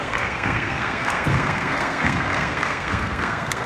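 Applause from spectators: an even patter of clapping that stops near the end, with a few faint knocks underneath.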